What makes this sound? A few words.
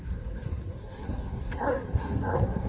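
dog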